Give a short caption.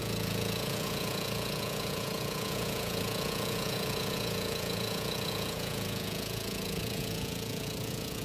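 Small single-cylinder engine of a portable generator running steadily at constant speed.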